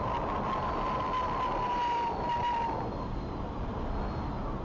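Loud wind and sea noise on the microphone of a small boat running through rough water. A steady high whine, drifting slowly down in pitch, runs over it and stops about three seconds in.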